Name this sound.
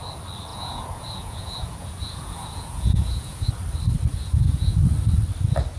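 cricket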